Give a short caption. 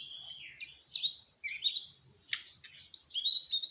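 Male mugimaki flycatcher singing nonstop: a rapid, almost unbroken stream of high chirps, twitters and trills, pausing only briefly a couple of times.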